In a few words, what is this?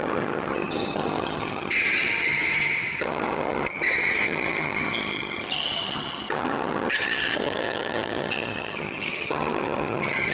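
tennis ball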